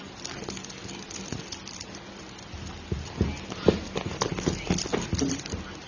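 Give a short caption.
British shorthair kittens playing with a wand toy on a wooden coffee table.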